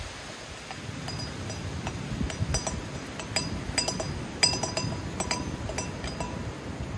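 Light metallic clinks and rattles of a stainless steel percolator's stem and grounds basket knocking against the pot as they are lifted out after brewing, a dozen or so short ringing clinks.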